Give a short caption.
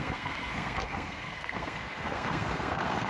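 Road and wind noise inside a moving car, with wind buffeting the microphone.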